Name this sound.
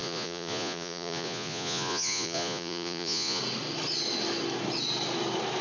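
bird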